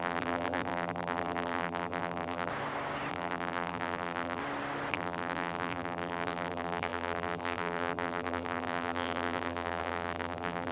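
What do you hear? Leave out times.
Steady ambience of a shallow creek: a constant hiss of water, with faint short bird chirps scattered through and a low steady hum underneath.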